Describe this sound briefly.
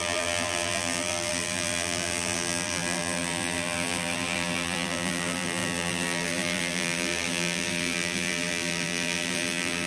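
Turbocharger spinning up on a high-speed dynamic balancing machine.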